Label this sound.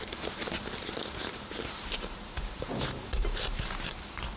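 dough handling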